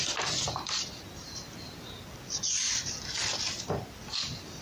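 Pages of a large glossy book being turned by hand: a few papery rustles at the start, then three more brief swishes in the second half as pages slide over.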